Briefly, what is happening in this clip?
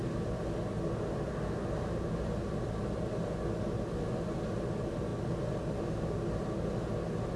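A steady low machine hum.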